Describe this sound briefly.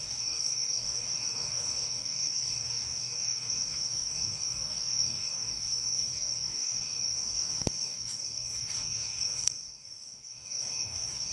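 A steady night chorus of insects, a continuous high-pitched trill that goes on without a break.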